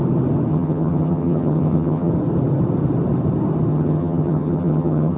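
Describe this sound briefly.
Steady cabin noise inside a jet airliner rolling out along the runway after landing: a low, even hum of the turbofan engines and airflow that holds level throughout.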